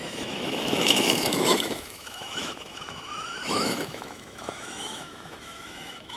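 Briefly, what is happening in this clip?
Traxxas Stampede RC truck driving on a gravel road, its motor pitch rising and falling with the throttle over the crunch of its tyres on gravel.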